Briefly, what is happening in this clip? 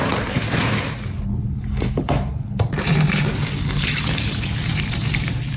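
Soapy sponges squeezed and kneaded by gloved hands in a basin of thick suds, with wet squelching in irregular swells and a few sharp clicks.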